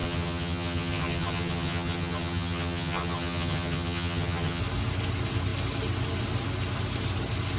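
Pork belly pieces frying in a pan, giving a steady sizzling hiss, with a steady low hum underneath.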